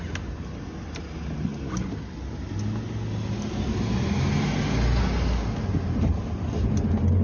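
Car engine and road noise heard from inside the cabin while driving, growing louder about two seconds in as the engine note comes up.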